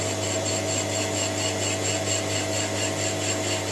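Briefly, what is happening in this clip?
Metal lathe running with a steady motor hum while turning a metal bar.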